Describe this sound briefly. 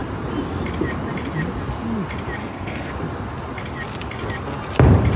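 Night insects chirping in a steady high trill.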